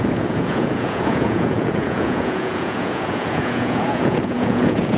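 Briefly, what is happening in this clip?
Wind buffeting the microphone in a dense, steady rush, with the Extra 300 aerobatic plane's engine faintly audible underneath as a thin drone.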